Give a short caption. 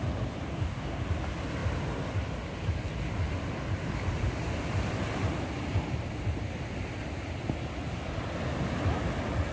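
Sea surf washing onto a sandy, rocky shore, a steady rush of breaking waves, with wind buffeting the microphone in a low rumble.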